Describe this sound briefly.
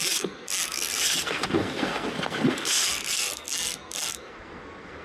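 Okuma Helios HSX-40 spinning reel's drag ratcheting in several short runs as a hooked spring chinook salmon pulls line.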